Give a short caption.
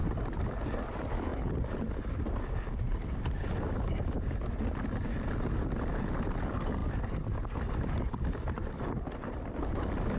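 Wind buffeting an action camera's microphone during a fast mountain-bike descent, over the steady noise of the tyres on the trail. Frequent knocks and rattles come from the bike over rough ground.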